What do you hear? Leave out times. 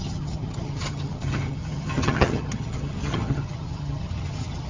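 Small wood fire in a Winnerwell titanium tent stove as twigs and sticks are pushed into the firebox: sticks scraping and rustling against the stove, with a few sharp crackles and snaps over steady low background noise.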